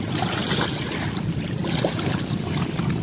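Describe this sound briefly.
Feet splashing and sloshing through shallow, muddy floodwater in irregular steps, over a steady trickle of running water.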